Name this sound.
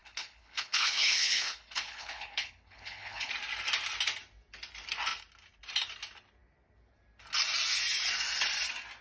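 wind-up toy car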